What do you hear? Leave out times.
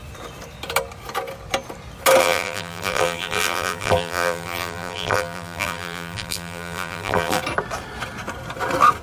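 Scattered small metallic clicks, taps and knocks of hand work inside an air-conditioner condenser's sheet-metal control compartment: a capacitor and its mounting screw being fitted back in place among the wiring.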